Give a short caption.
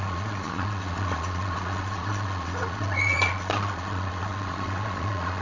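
Wood lathe running steadily with a low hum while the spinning turned spindle is rubbed and polished by hand.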